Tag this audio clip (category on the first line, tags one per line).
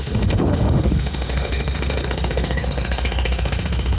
Sound effects > Other mechanisms, engines, machines
construction
noise
work